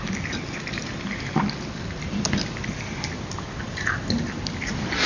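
A cat eating small pieces of watermelon from a plastic bowl: faint, scattered chewing clicks, with a brief louder rustle near the end.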